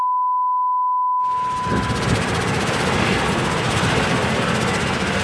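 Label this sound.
test tone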